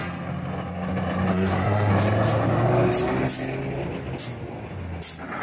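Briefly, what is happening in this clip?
Car engines running as show cars cruise slowly past.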